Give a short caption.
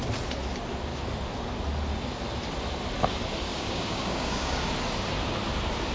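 City street traffic.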